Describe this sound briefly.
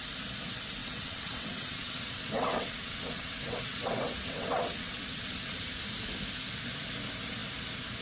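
Oxy-fuel gas torch with a Uniweld multi-flame tip hissing steadily as its flame brazes a copper air-conditioner pipe.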